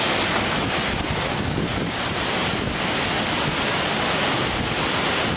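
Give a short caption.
Violent windstorm with heavy rain: a loud, steady rush of wind and driving rain, swelling slightly in gusts, with wind buffeting the microphone.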